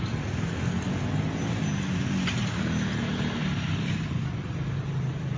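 Street traffic: motorcycle engines running close by, their low hum wavering up and down in pitch.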